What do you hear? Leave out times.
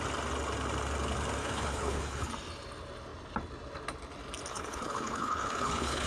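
Electric drill boring into a thick hardwood floor plank.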